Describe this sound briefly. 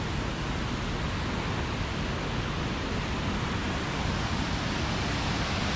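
Steady rush of a waterfall, Ruby Falls.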